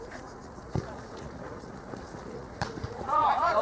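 Football match play: a single thump about a second in and a sharp knock just before three seconds, likely the ball being struck. Then several players start shouting at once, much louder.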